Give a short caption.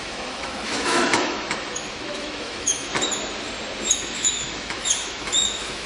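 A screw being driven into the centre hub of a surgical operating light.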